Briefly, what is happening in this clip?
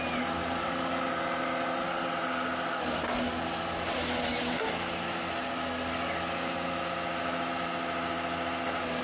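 Rottne H11E forest harvester's engine running steadily while its crane and harvester head process a log.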